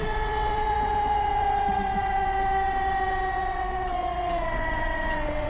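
Fire truck siren sounding a single long wail: its pitch jumps up just before, then sinks slowly and steadily as it winds down, stepping lower twice near the end, over a steady low rumble.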